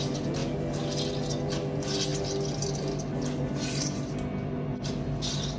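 Water squeezed by hand out of thawed frozen konnyaku strips, spattering and trickling through a plastic colander into a stainless steel sink in a series of short splashy bursts, one with each squeeze.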